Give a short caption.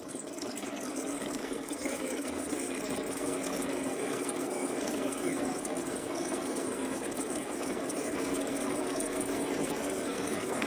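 Homebuilt wooden tank driving on pavement: its two NPC Black Max electric motors drone under power while the wooden-slat tracks roll over the road.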